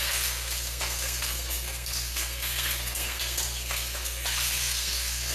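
Bacon frying in a pan: a steady sizzle full of small crackles and pops, over a low steady hum, with a sharper click right at the start.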